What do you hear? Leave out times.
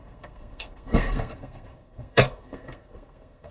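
Hand handling plugs and wiring on the chassis of a Microvitec Cub CRT monitor.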